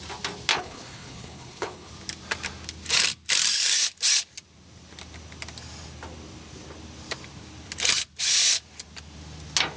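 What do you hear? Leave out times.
Ratchet and socket working the 10 mm water pump bolts out of a John Deere 4045T engine.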